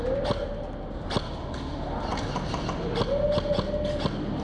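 Scattered single airsoft shots and knocks, sharp and irregular, echoing under a large roofed hall. A drawn-out call or tone sounds twice, briefly near the start and longer past the middle.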